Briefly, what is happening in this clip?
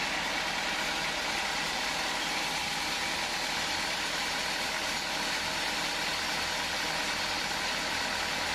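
Band sawmill running steadily, its steel band blade cutting through a log.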